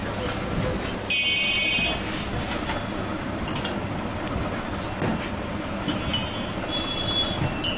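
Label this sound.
blender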